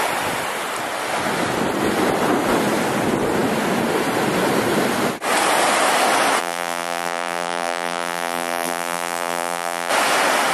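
Waves breaking and washing onto a pebble beach, a steady rush of surf that briefly drops out about halfway through.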